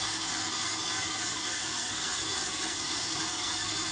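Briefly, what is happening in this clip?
Small handheld electric whisk running steadily in a bowl, beating egg yolks and sugar until light and creamy, with an even rushing whir.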